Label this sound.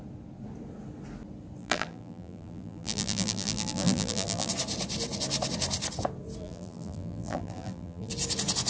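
toothbrush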